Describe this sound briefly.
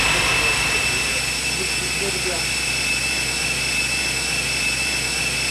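Abrasive grit blasting through a high-pressure hose.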